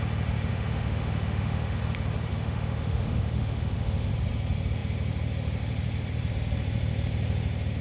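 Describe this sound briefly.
A 2016 BMW M3's twin-turbo inline-six idles through its quad exhaust with a steady low rumble and no revving.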